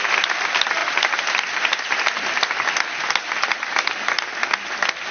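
Audience applauding, the clapping dense at first and thinning out near the end.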